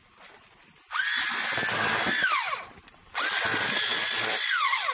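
Handheld motorised coffee harvester run twice, each time for about a second and a half: the motor whine climbs quickly to a steady pitch, holds, and glides down as it stops, while the tines work a coffee branch.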